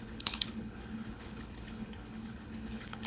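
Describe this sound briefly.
Water poured from a plastic bottle into a glass bowl of soup and gravy mix, a soft trickle.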